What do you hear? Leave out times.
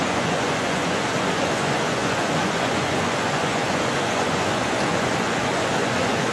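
Steady rush of flowing water, with four short rising high-pitched calls scattered through it.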